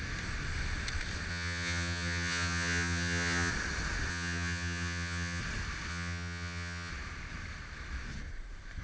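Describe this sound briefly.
Skis sliding and scraping over packed, groomed snow at speed, a steady hiss that swells and eases with the turns, under a constant low rumble of wind buffeting the microphone.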